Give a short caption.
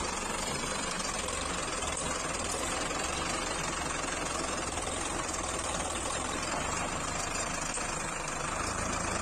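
Mahindra Arjun 605 4×4 tractor's diesel engine running with a knocking clatter as it pulls a trailer loaded with sand through loose sand.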